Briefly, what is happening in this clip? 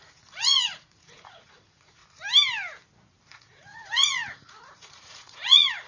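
Young kittens mewing over and over.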